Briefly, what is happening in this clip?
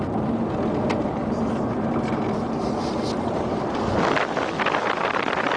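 Car driving: steady engine and road noise heard inside the cabin, with a low hum.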